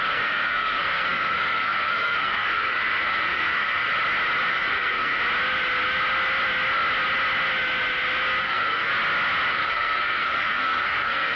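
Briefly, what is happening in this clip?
Street stock race car engine running hard at high revs under racing load, very loud and steady.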